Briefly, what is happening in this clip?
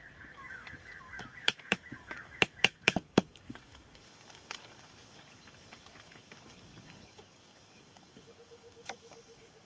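Sharp wooden knocks of a stick being driven upright into the ground with a wooden-handled tool: a few single blows.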